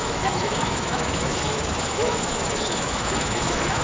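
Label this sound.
insects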